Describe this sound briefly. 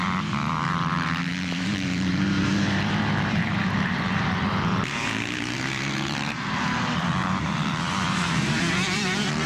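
Motocross dirt bike engines revving hard as the bikes race along the track, their pitch climbing and dropping with the throttle and gear changes.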